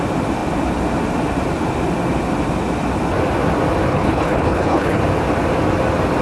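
Steady roar of a KC-135 Stratotanker's engines and rushing air, heard from inside the tanker in flight, with a faint steady hum that grows slightly louder about halfway through.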